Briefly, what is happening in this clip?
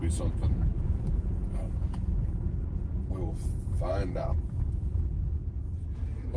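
Steady low road and engine rumble heard inside the cabin of a moving SUV, with a few short, faint bits of voice and light clicks over it.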